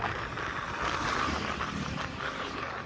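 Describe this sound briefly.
Wind rushing over the microphone with engine and road noise, riding a motorbike in traffic.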